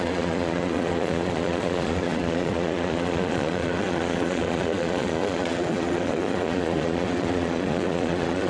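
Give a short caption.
Freight cars of a mixed freight train rolling past: a steady rumble and clickety-clack of wheels over the rail joints, with faint high-pitched ringing from the wheels.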